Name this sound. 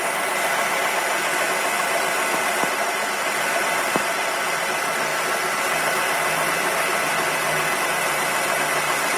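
lathe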